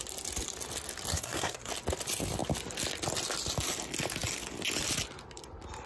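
Plastic wrapping and packing tape on a cardboard parcel crinkling and crackling as it is handled and turned over by hand. The crinkling stops about five seconds in.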